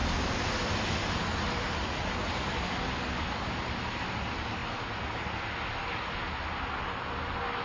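A steady rushing hiss with a faint steady hum underneath, from fuel being pumped through a gas-station dispenser nozzle into the minibus's tank.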